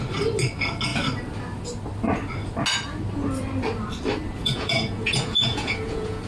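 Knives and forks clinking and scraping on dinner plates as people eat, with a few sharper clinks about three seconds in and again around five seconds.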